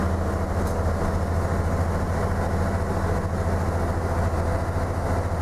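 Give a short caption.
Leyland Titan PD2 double-decker bus's six-cylinder diesel engine running steadily as the bus drives along, heard from inside the upper deck with a deep, even drone.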